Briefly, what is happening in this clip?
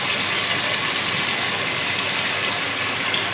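Tomato-onion masala sizzling steadily in oil in a pot.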